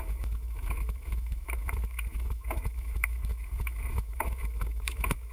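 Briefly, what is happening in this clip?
Mountain bike riding over a dirt trail, heard through a bike-mounted camera: a steady low rumble of wind and tyre noise on the microphone, with scattered clicks and rattles as the bike jolts over the ground.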